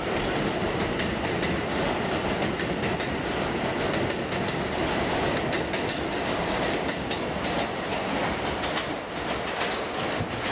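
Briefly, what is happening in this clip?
R160A subway train accelerating away from the platform.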